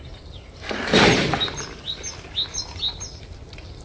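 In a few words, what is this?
running water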